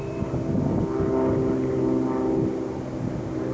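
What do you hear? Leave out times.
Cessna 172's piston engine and propeller running at low, steady power as the plane touches down and rolls out along the runway, with wind rumbling on the microphone.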